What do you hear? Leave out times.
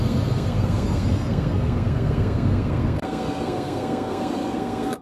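Steady low mechanical rumble of shop machinery.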